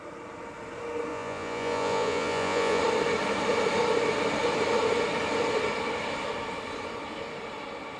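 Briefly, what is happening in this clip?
Electric passenger train passing and running away down the line.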